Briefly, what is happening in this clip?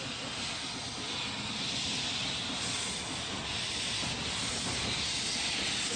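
Ffestiniog Railway double Fairlie steam locomotive Merddin Emrys on the move, its open cylinder drain cocks hissing steam.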